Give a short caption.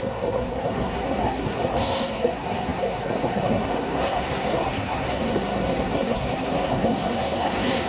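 Steady machine hum with several held tones, from a running four-column hydraulic press and its pump unit. A few short hisses rise over it.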